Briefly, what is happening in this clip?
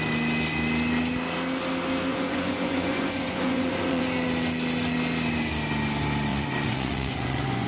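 Steiner 430 tractor engine running hard while its front Ventrac flail mower cuts tall weeds and brush.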